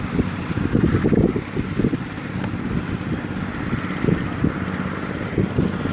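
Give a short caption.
Kubota ZT155 single-cylinder diesel engine of a two-wheel walking tractor running steadily under load as the machine, stuck in sticky paddy mud, hauls a loaded trailer. Irregular wind buffeting on the microphone sounds over it.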